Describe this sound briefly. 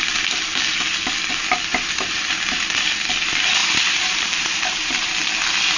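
Tempering spices sizzling in hot oil in a nonstick kadai: ginger paste, cumin, dried red chillies and bay leaves frying with a steady hiss. A spatula stirs them, scraping and ticking against the pan.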